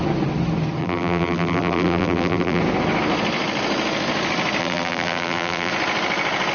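SMD diesel engine of a DT-75 crawler tractor idling steadily. It is heard closer from about halfway through.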